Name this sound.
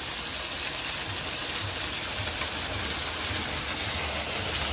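waterfall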